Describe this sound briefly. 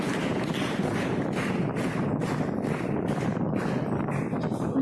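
A boy's voice reciting a poem, muffled and partly buried under a steady, loud hiss of microphone and room noise.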